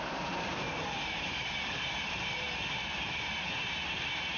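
A modern passenger train passing close at speed: a loud, steady rush of wheels on rails, with a thin high squeal that sets in about a second in.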